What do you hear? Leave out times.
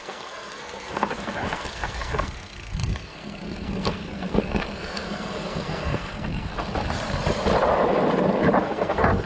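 Mountain bike being ridden on a trail: wind rumbling over the microphone, tyre noise and frequent knocks and rattles from the bike.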